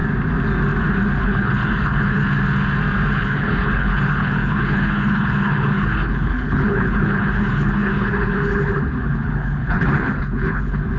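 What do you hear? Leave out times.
Off-road race truck engine running hard at racing speed, a loud steady drone whose pitch and tone change abruptly a few times.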